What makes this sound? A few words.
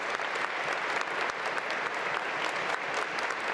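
applause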